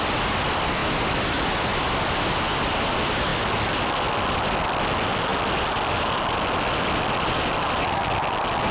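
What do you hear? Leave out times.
Arena crowd during a high bar routine.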